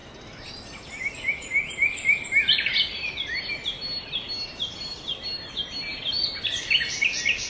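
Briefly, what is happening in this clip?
Birds chirping.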